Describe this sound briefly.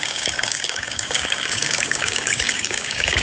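Frothy coffee poured in a steady stream from a thermos into a glass cup, with a fizzing, bubbling splash as the foam builds.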